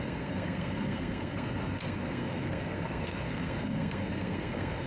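Two sharp clicks of plastic parts inside an Epson L130 inkjet printer as a loose pulley is worked back into place, about two seconds and three seconds in, over a steady fan-like room hum.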